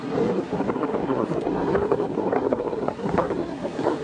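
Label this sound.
wind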